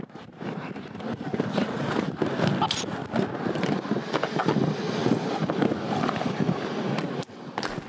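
Inline skate wheels rolling fast over rough concrete: a continuous rolling noise with scattered clicks and knocks as the wheels cross cracks and joints.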